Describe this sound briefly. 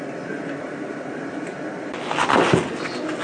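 Kitchen sounds: a quick run of about a dozen sharp clicks.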